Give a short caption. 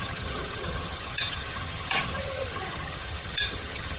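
Rolled pastries frying in shallow oil in a steel pan, a steady sizzle, with several sharp clicks of metal tongs against the pan as the rolls are turned.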